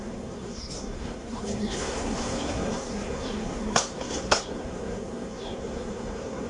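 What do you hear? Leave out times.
Honeybees buzzing steadily over an open hive.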